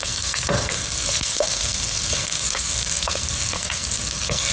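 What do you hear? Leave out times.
Shallots, garlic and ginger frying in hot oil in a stainless steel pot: a steady sizzle, with scattered clicks and scrapes from a wooden spatula stirring against the pot.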